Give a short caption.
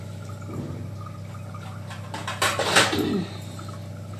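Pan of fish-curry gravy heating on a gas stove, not yet at the boil: a steady low hum and hiss of liquid.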